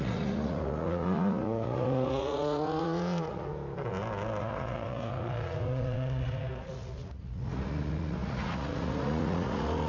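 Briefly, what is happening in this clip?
Several cars accelerating hard one after another as they pull away, engines revving up with the pitch climbing and dropping back again and again.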